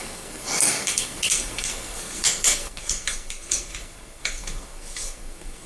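Light, scattered clicks and taps of a canted red dot sight mount being seated and adjusted on a paintball marker's Picatinny rail.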